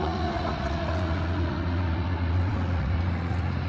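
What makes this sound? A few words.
siren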